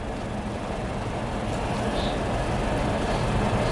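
Steady room noise with no speech: a low rumble and hiss that grows slightly louder over a few seconds.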